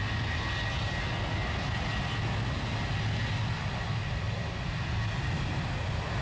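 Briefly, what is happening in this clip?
Ryanair Boeing 737-800's CFM56 jet engines running loudly and steadily as the airliner rolls along the runway, a deep rumble with a thin whine over it early on.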